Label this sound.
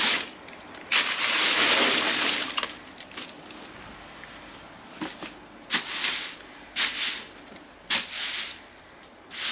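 plastic bags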